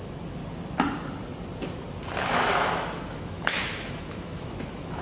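Paintballs poured from a plastic bag into an empty Virtue Spire 260 loader: a rushing rattle lasting about a second, between two sharp clicks.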